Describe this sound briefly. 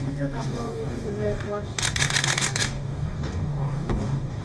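Camera shutters firing in rapid bursts, four bursts of quick clicking, with voices murmuring in the background.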